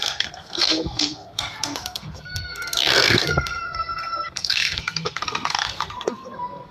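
Irregular clicking and clattering of small hard objects, with a few short ringing tones.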